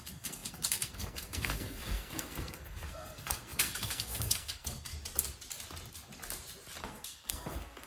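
Rapid, irregular clicking of a small dog's claws on a hardwood floor, over the low thuds of a person's footsteps walking along with it.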